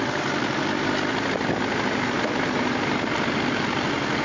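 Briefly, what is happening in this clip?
Motorcycle riding on the open road, heard from a camera mounted on the bike: the engine running with wind rushing over the microphone.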